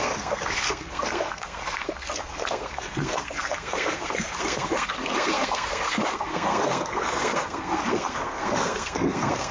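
Shallow floodwater sloshing and splashing in quick, irregular splashes as something is pushed through it.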